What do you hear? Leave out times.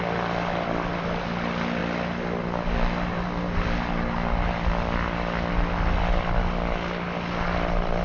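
Piper PA-28RT-201T Turbo Arrow IV's turbocharged six-cylinder engine and propeller running at low power on the ground.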